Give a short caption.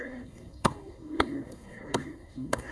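Meat cleaver chopping goat meat on a round wooden log block.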